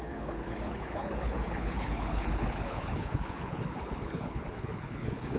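Outdoor street ambience dominated by a steady low rumble of passing road traffic.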